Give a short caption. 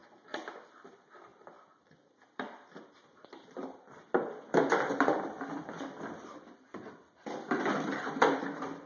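Rottweiler puppy chewing and mouthing an empty plastic bottle.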